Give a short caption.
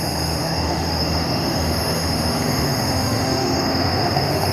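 Crickets and other insects trilling steadily in a high-pitched chorus, over a low rumble.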